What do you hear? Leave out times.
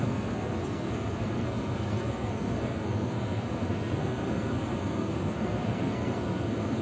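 Tram running along its rails, heard from inside the car: a steady low rumble of wheels and running gear.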